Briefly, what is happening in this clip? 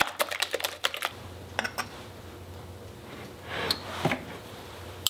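Cake batter being whisked and stirred in a glass mixing bowl: the utensil clinks and scrapes against the glass in bursts of quick clicks.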